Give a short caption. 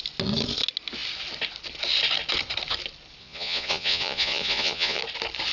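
Scissors cutting through a cardboard box, with scratchy, crackling cardboard noise and small clicks as the box is handled.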